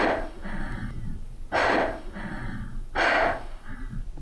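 A person breathing hard: three heavy exhales about a second and a half apart, with fainter inhales between them.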